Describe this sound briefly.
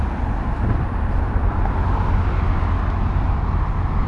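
Road traffic going by on a busy multi-lane road, cars passing in a steady wash of tyre and engine noise.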